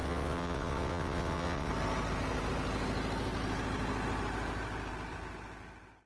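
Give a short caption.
Mahindra Yuvo 585 DI tractor's diesel engine working steadily under load as it drives an 8 ft rotavator set to full depth, with the rotavator churning soil.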